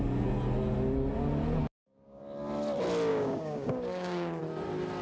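Onboard sound of a Nissan S14 Silvia race car's engine running hard at fairly steady revs, which cuts off abruptly about two seconds in. After a brief silence a second race-car engine sound fades in, revving with pitch that glides down, with a sharp click partway through.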